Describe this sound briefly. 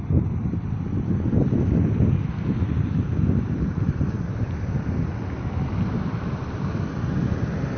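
Wind buffeting a phone's microphone, a gusty low rumble over a steady rush.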